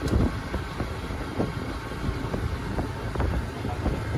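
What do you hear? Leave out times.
Motorcycle tricycle's engine running with road noise, heard from inside its sidecar while riding.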